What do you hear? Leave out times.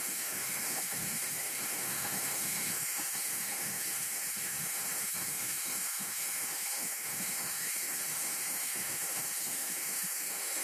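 GWR Large Prairie 2-6-2 tank locomotive standing at the platform, steam hissing steadily and loudly from the engine without letting up.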